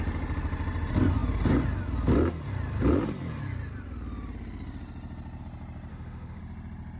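2019 Ducati Multistrada 1260's 1262 cc Testastretta V-twin breathing through a Termignoni exhaust, idling, then blipped four times in quick succession about a second in. Each blip rises and falls quickly, and the engine settles back to a steady idle.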